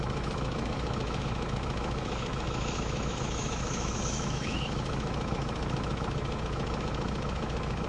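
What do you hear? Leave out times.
The four-cylinder Lycoming engine of a Piper PA-28-140 Cherokee, running steadily at idle and heard from inside the cabin.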